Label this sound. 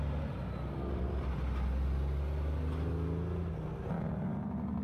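truck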